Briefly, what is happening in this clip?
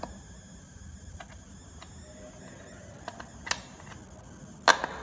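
Plastic clicks and knocks from a massage chair's white plastic roller gearbox housing being handled and fitted by hand: a few scattered clicks.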